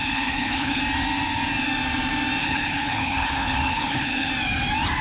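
Small FPV quadcopter's motors and propellers whining steadily, close to the onboard camera, with the pitch dipping and swinging briefly near the end.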